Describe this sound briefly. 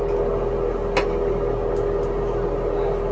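A steady electrical hum with a held tone.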